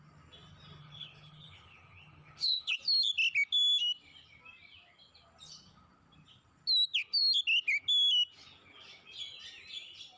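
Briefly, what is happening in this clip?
Oriental magpie-robin (kacer) singing.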